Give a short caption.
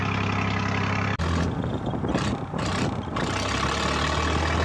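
A fishing boat's engine running steadily with a low, even drone, under the hiss of wind and rough sea.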